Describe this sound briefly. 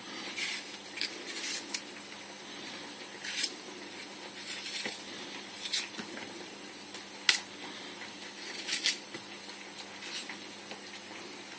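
A kitchen knife cutting slices off a raw apple held in the hand: irregular, sharp, crisp clicks, sometimes in quick runs and sometimes spaced out, with a couple of short pauses.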